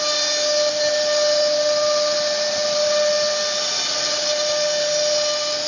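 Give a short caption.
CNC router spindle running at high speed while its bit carves into a wooden door panel: a steady high whine over the hiss of cutting.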